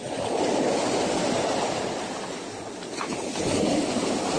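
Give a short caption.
Sea surf breaking and washing up the shore in about four rising and falling surges.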